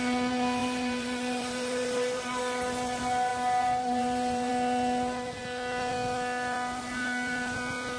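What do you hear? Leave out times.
CNC router spindle cutting wood with a milling bit: a steady, high whine over the hiss of the bit chewing through the door panel.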